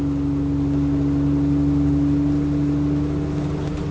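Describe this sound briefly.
Alexander Dennis Enviro400 double-decker bus on the Trident chassis, driving, heard from inside on the upper deck: a steady engine and drivetrain drone with a humming tone that climbs slowly and drops back in steps several times.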